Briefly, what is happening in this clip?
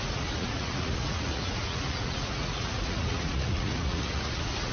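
Heavy rain falling steadily: a dense, even hiss of many drops.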